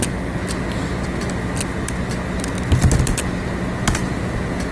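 Keystrokes on a computer keyboard: scattered single clicks, with a quick run of several keys about three seconds in.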